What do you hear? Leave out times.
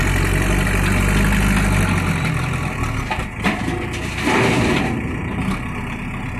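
JCB 3DX backhoe loader's diesel engine running and revving up and down as it works its front loader bucket through a load of soil.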